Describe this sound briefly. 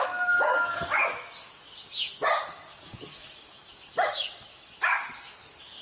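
Six-week-old Peruvian Hairless puppies yipping and barking at play.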